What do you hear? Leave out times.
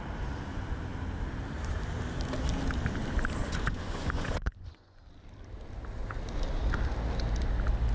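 Wind rumbling on the camera microphone while riding an electric kick scooter through street traffic.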